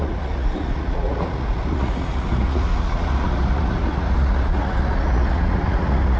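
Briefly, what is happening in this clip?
East Coast InterCity 225 express, with an electric locomotive and Mark 4 coaches, running through the station at speed without stopping. The rush of wheels and air builds, peaks.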